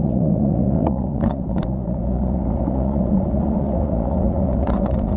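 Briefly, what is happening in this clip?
Steady rumble of bicycle tyres on a trail mixed with wind noise, with a few sharp knocks from bumps scattered through it.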